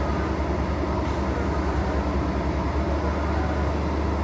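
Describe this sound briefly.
Steady low hum inside a train standing stopped at a station platform.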